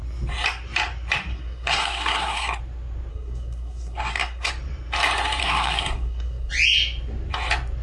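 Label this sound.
cat toy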